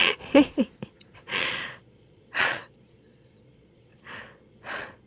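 A woman's breathing: a brief voiced sound like a short laugh near the start, then a few separate breaths and sighs about a second apart, as if catching her breath after play-wrestling.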